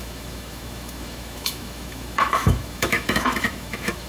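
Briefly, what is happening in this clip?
Metal spoon clinking and scraping against an open tin can and small glass cups as canned fruit is spooned into the cups.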